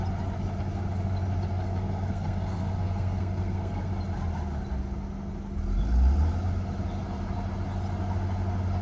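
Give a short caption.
Crawler bulldozer's diesel engine running steadily under load as it pushes soil.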